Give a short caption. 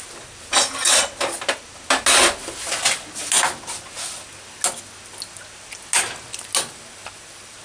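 Metal ladle knocking and clinking against a stainless steel saucepan of water and oxtail: scattered sharp clinks.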